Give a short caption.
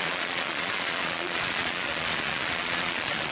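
Heavy storm rain pouring steadily, a dense even hiss.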